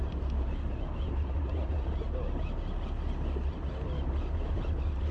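Charter fishing boat's engine running, a steady low drone.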